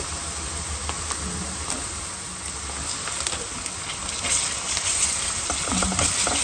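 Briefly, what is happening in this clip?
Onions, green chillies and cashews sizzling in hot oil in a nonstick kadai, with the clicks and scrapes of a wooden spatula stirring against the pan.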